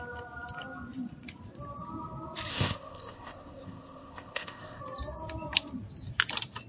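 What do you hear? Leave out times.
Scattered light clicks and taps of a hand tool, a screwdriver with a socket extension, working the bolts of a Honda motorcycle engine's side cover. Birds chirp faintly in the background with short high chirps.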